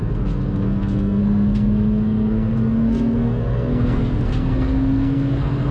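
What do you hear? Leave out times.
Lexus IS200's engine being driven hard on a race circuit. The engine note climbs steadily in long pulls and drops sharply at each upshift.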